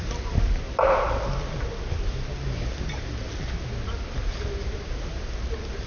Dans le cadre de l’appel à projet culturel du Parc naturel régional des Ballons des Vosges “Mon village et l’artiste”.